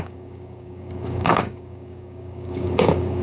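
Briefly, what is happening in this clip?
Cast lead bullets being pushed out of a hardened cake of bullet lube and set down on a tabletop: about ten sharp, irregular knocks and clicks.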